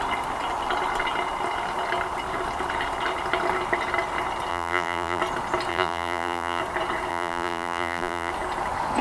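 Hot water poured in a thin stream from a kettle onto ground coffee in a pour-over filter, a steady trickle with small splashes and drips as it soaks through the grounds. A single soft knock near the end.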